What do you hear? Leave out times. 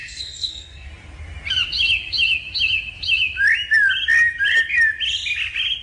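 Several lovebirds chirping and squawking.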